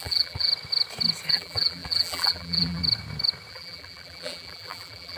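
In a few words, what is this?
cricket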